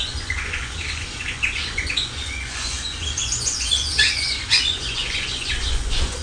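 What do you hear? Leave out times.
Many small birds chirping and twittering in quick, overlapping calls over a steady low hum.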